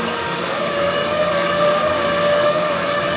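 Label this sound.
winch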